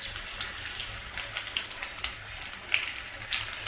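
Onion pakora batter deep-frying in hot oil in a kadhai: a steady sizzling hiss with many small crackles and pops.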